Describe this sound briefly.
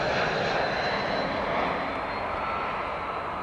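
Swiss Airbus A220's Pratt & Whitney PW1500G geared turbofans on final approach, flying past.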